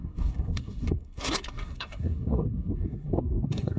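Scattered clicks and rattles of parts and connectors being handled in a diesel truck engine bay, with a louder clatter about one and a half seconds in.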